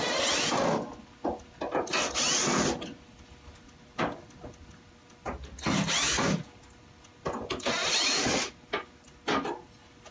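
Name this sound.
drill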